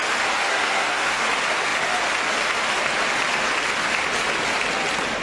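Hall audience applauding after a point in a table tennis match, a steady wash of many hands clapping that eases off slightly near the end.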